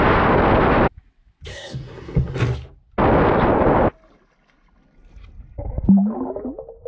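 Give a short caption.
Steady rushing noise of an RC fishing boat running on the water.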